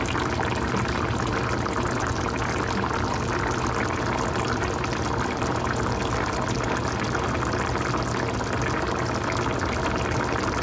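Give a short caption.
Goulash of ground meat and tomato sauce simmering in a pan, a steady dense bubbling and crackling, over a steady low hum.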